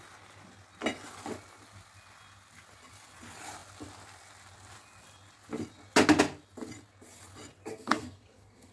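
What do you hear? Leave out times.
Wooden spatula stirring and scraping cooked rice in a nonstick pot, knocking against the pot now and then.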